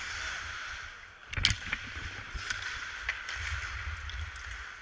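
Ice hockey skates scraping and carving on the ice, with a low rumble of wind on the camera's microphone. A single sharp clack comes about one and a half seconds in, like a stick or puck strike, followed by a few lighter clicks.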